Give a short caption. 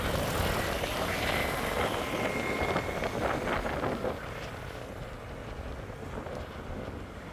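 Street traffic: motor vehicles passing, with their engines running in a continuous din.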